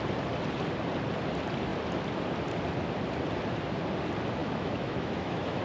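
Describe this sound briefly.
Fast river current rushing and churning close by, a steady, unbroken rush of water.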